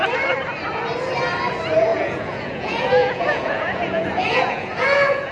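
Young children's voices speaking their lines into stage microphones, several voices overlapping, amplified through a PA.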